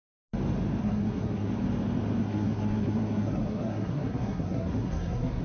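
A vehicle engine running steadily, heard from on board as a loud low drone with road or wind rush. It starts abruptly under half a second in and changes character near the end.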